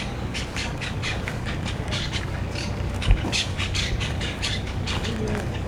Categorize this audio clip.
Soundscapes > Urban